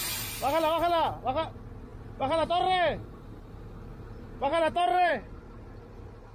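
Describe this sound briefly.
Heavy equipment diesel engine running steadily at low idle.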